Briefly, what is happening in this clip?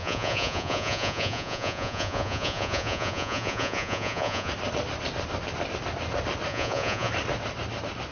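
Wool-wrapped bar of soap rubbed rapidly back and forth on a wet, ridged tray: a steady soapy scrubbing with a few sharper taps. This is the wet-felting stage where rubbing in one direction shrinks the wool onto the soap.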